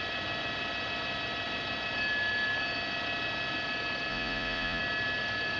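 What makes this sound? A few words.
hum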